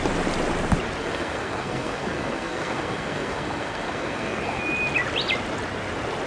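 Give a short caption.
Soft, steady rush of a small mountain waterfall and its stream, with a few short bird calls scattered over it.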